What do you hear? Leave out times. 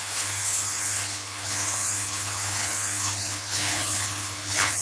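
Corded electric hair clippers buzzing steadily while cutting short hair.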